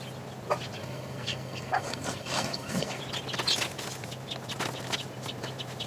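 Scattered light knocks and clicks as a Onewheel GT electric board is handled and turned over on a wooden deck, over a faint steady low hum.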